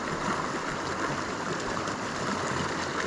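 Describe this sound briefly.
River water flowing steadily, a continuous rushing noise.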